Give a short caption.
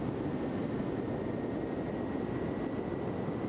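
Steady rush of wind and propeller noise picked up by the onboard camera of a Skywalker FPV model plane in flight, with a faint steady high whine running through it.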